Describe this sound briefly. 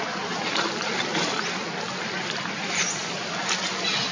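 Dry leaves crackling faintly now and then as a baby macaque picks through them, over a steady outdoor hiss.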